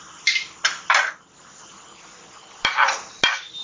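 Mustard and cumin seeds sizzling faintly in hot oil in a pan, with a few crackles in the first second or so as the seeds begin to splutter. Near the end a spatula stirring in the pan gives two sharp knocks about half a second apart.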